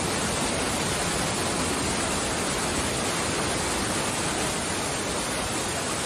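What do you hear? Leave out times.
Waterfall pouring over rocks.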